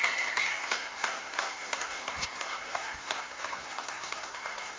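Audience applauding, a dense steady clapping. A high steady tone sounds over it for the first second, and a single low thump comes about two and a half seconds in.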